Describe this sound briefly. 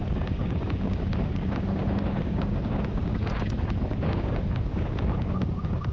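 Heavy wind buffeting the microphone while riding a motorcycle.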